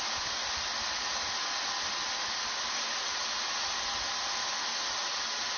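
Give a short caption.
1200-watt electric car polisher running steadily with no load: an even, hissing motor whir that holds the same level throughout.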